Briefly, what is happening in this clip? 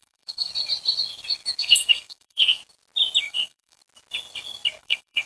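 Small birds chirping and calling on and off: quick runs of notes mixed with short, higher peeps, with a couple of brief pauses.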